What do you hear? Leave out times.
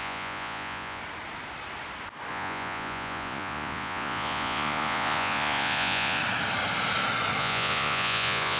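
Twin-engine jet airliners on final approach passing low overhead, one after another. The jet noise swells as each plane passes, with a sweeping rise and fall in its tone and a falling high-pitched whine. An abrupt cut joins the two passes.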